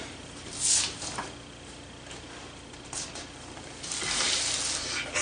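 Stifled, breathy laughter: air hissing out through the nose and teeth in bursts, a short one about half a second in and a longer one in the second half.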